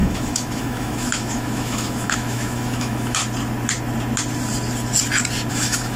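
Light plastic clicks and taps from a toy dental model of pink plastic teeth being opened, closed and turned in the hands: about ten short, scattered clicks, over a faint steady low hum.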